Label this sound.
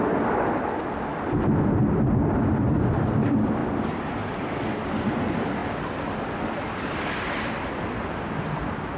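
thunderstorm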